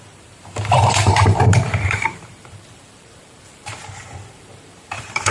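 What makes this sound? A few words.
microphone tapping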